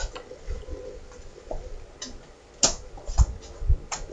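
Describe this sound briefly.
Irregular clicks, taps and a few soft low thumps: handling noise from a laptop with a webcam being carried while walking.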